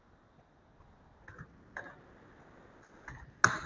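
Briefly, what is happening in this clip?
A dozen or so short, sharp clicks and taps at irregular intervals, some single and some in quick clusters.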